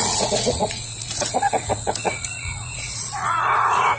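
Chickens clucking in quick runs of short notes, with a longer, noisier call about three seconds in.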